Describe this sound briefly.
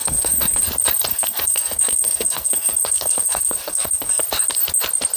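A hiker's footsteps walking steadily uphill on a mountain road, a quick regular run of crunching steps.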